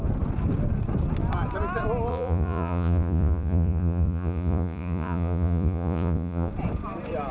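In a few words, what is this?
wind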